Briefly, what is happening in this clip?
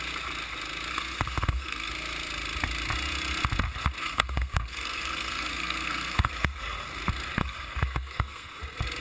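Onboard sound of a go-kart engine running under load, its pitch rising and falling as the kart speeds up and slows through the corners. Wind noise on the camera and frequent short knocks run throughout.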